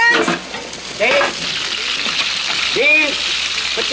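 Food frying in large skillets on a kitchen stove, a steady sizzle, with a few short vocal sounds from the cooks about a second in and near the end.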